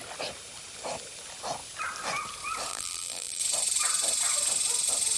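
A retriever swimming with a training bumper in its mouth, puffing and snorting in short irregular breaths. About halfway through a steady high-pitched buzz comes in and becomes the loudest sound.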